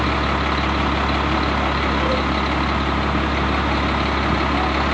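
Fire engine's engine idling, loud and steady with no change in pitch.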